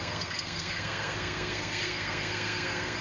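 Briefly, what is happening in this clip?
Steady low hum of an idling motor-vehicle engine, unchanging throughout.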